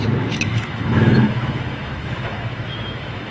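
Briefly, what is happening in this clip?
Light metal clicks and clinks of a hand tool against an opened motorcycle cylinder head and cam chain.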